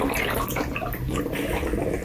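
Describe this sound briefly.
Air blown through a drinking straw bubbling up into an upside-down, water-filled plastic bottle standing in a bowl of water.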